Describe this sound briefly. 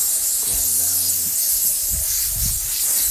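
Water spraying hard from a hose nozzle during the clean-off.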